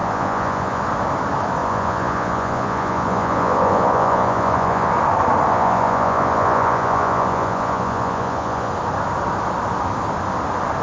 BG SaSc Autobahn Highway Background Far Germany
Autobahn Highway Background Far Germany